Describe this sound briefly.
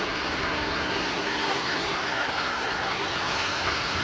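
Emergency vehicle siren on a passing UK response vehicle.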